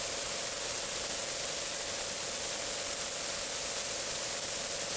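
Gravity-feed airbrush spraying: a steady hiss of compressed air through the nozzle.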